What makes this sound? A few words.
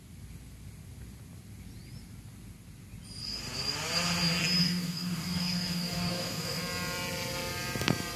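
drone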